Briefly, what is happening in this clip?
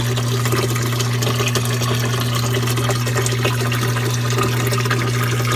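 Steady running, trickling water of a fish pond over a steady low hum.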